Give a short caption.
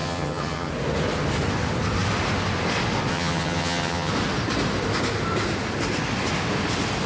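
Canadian Pacific double-stack intermodal freight cars rolling past, a steady rumble of steel wheels on rail with scattered clicks and clatter as the wheels cross the rail joints and crossing.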